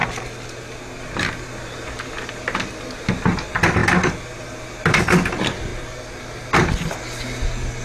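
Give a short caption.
Tools and a plastic bucket being handled and set down on a tiled floor: scattered knocks and clatters.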